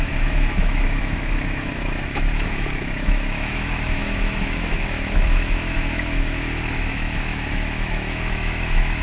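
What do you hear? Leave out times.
Quad ATV engine running steadily as the four-wheeler is ridden along a rough dirt trail, with occasional thumps from the bumps, heard from a helmet-mounted camera.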